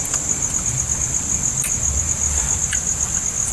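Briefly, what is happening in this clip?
Night insects trilling steadily in a high, pulsing chorus, with a few sharp clicks of a metal spoon against a plastic bowl as a mixture is stirred.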